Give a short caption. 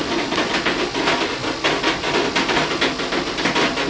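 Water dripping onto tin cans and other recycled objects of a water-driven sound machine, making a dense, irregular patter of small ticks and taps like rain.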